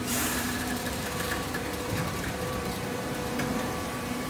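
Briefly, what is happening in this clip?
Horizontal hydraulic baler running.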